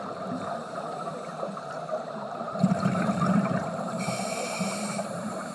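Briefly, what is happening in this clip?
A scuba diver breathing through a regulator underwater.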